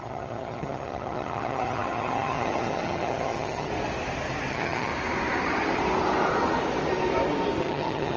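Jet aircraft passing low overhead: a broad rumble that grows steadily louder as it approaches.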